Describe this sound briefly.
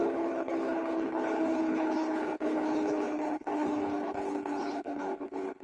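Federal Signal 2T22 dual-tone outdoor warning siren sounding its two-tone chord, its pitch slowly sagging and its level gradually fading.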